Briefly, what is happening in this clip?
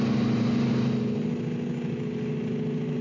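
Volvo EC220E excavator's diesel engine running steadily, heard from inside the cab as a constant hum.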